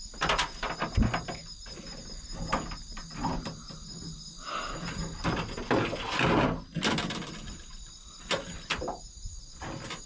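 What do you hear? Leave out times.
Steady, high insect chorus trilling without a break.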